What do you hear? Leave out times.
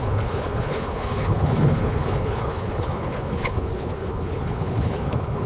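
Honeybees buzzing around an open hive, a steady low drone, with a few short knocks as the wooden hive parts are handled.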